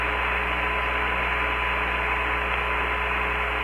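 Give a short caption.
Open Apollo 15 air-to-ground radio channel between transmissions: steady hiss and hum.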